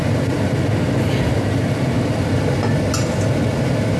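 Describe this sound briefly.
Mixed vegetable curry cooking in a frying pan: scattered pops and clicks over a steady low hum.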